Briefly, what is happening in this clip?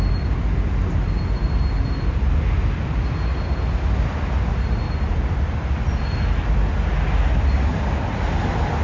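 A moving car's steady low rumble, with a dull noise haze and no distinct events.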